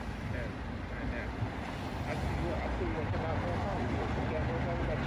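Steady low rumble of road traffic, cars passing on a busy city street, with a voice talking faintly and indistinctly over it.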